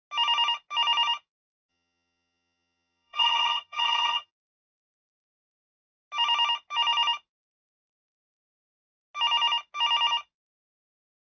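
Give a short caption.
Desk telephone ringing in a double-ring pattern.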